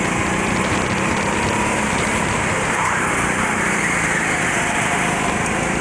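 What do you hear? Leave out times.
Go-kart's small engine running hard right under the driver, its note rising and falling as the kart speeds up on the straights and slows for the corners.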